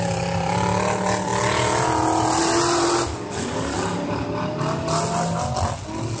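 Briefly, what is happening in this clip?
Several demolition-derby cars' V8 engines revving hard, over and over, their pitch climbing and dropping as they accelerate and back up. Tyres spin, and there are a few sharp knocks.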